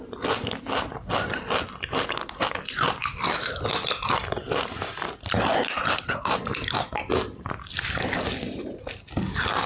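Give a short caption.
Close-miked biting and chewing of green-coloured freezer frost ice.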